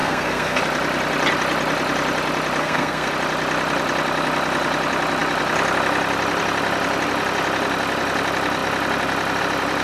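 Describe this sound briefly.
Small DC gear motors of a miniature model tractor and its rotary sweeper brush running steadily: a constant buzzing whir of motors and gears as the spinning brush sweeps the ground.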